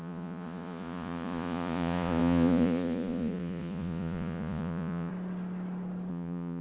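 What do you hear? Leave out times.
2007 Volvo XC70's turbocharged five-cylinder with the muffler deleted (resonator, stock downpipe and catalytic converter kept) accelerating past.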